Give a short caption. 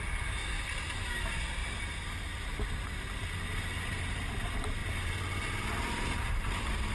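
Yamaha XT1200Z Super Ténéré's parallel-twin engine running under way on a winding mountain road, largely masked by steady wind rumble on the microphone, swelling and easing as the bike speeds up and slows for the bends.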